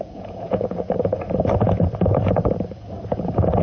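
Handling noise as a phone or camera is picked up and moved: rubbing and bumping right on the microphone, a low rumble with many small knocks, loudest near the end.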